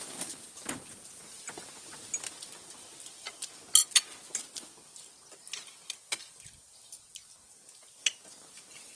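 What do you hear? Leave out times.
Knife and fork clinking and scraping on dinner plates as meat is cut, with scattered sharp clicks of cutlery against dishes.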